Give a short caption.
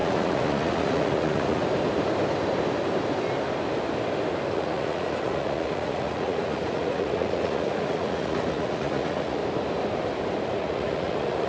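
Freight cars of a mixed freight train rolling past: steady wheel-on-rail noise with no pauses.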